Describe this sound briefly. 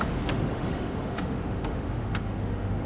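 Steady wind and sea noise on an open boat: wind buffeting the microphone over water lapping at the hull, with a few faint clicks.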